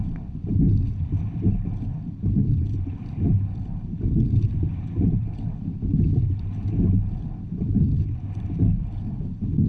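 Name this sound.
rowing shell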